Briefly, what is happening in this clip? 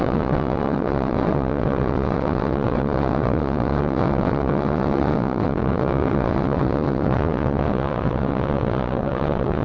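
Wind buffeting the microphone of a moving motorcycle, over its engine and road noise, loud and steady.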